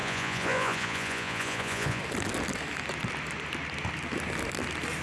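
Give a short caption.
Outdoor sound of an amateur football match.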